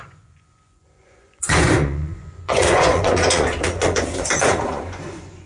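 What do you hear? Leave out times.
Passenger lift doors: a faint steady tone and a couple of small clicks.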